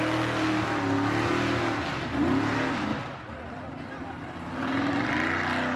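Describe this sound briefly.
Mud bog race truck's engine idling.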